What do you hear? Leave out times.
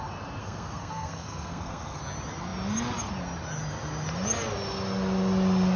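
Radio-controlled model biplane's engine in flight.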